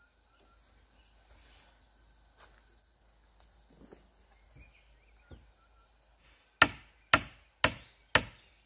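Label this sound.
hand saw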